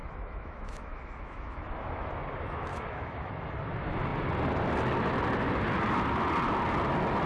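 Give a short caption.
Airbus A380-800 jet engines on the landing rollout.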